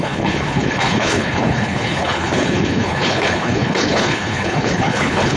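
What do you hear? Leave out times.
Railway coach wheels rolling over the rails with a continuous rumble and frequent, irregular clacks as they pass over rail joints and station pointwork, heard from aboard the moving train.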